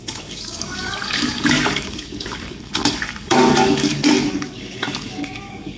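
Pressure-cooked chicken pieces and broth poured from a pressure cooker into a steel karahi, the liquid splashing and pouring unevenly, with a couple of sharper knocks a little past the middle.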